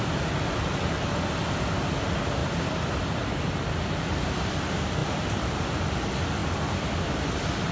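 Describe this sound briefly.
Mesh-type veneer drying machine running, a steady, even machine hum and hiss with no change in pitch or pace.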